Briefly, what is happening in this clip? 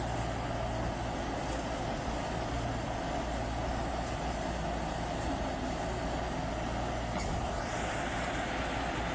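Yonggong YGX260 crawler excavator's diesel engine running steadily under working load.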